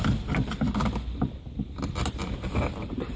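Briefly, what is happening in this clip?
Scattered light clicks and taps of a small tool prying at the plastic gear-shift mechanism inside a Ford Focus ST's centre console, working to pop a part of the linkage out.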